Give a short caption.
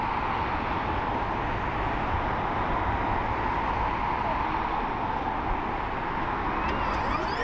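Steady traffic noise.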